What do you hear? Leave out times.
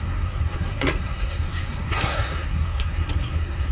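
Scattered light clicks and taps of a screwdriver and gloved hands working a plastic fuel line on its metal hard line.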